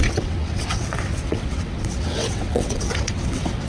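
Cardboard box being opened by hand: scratchy rubbing and scraping of cardboard, with one sharp knock just after the start and scattered small clicks.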